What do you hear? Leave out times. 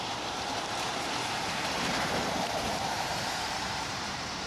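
City traffic on a wet street.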